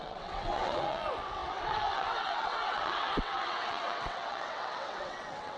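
Football crowd in the stands shouting and calling, swelling louder about half a second in as an attack reaches the goalmouth. Two dull thumps come near the middle.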